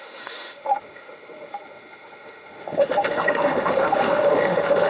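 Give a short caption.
Scuba regulator breathing recorded underwater.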